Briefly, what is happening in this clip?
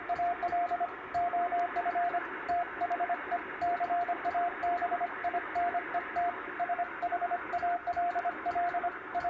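Morse code (CW) on shortwave: a single mid-pitched tone keyed in a fast, unbroken stream of dots and dashes, half buried in a constant hiss of radio band noise.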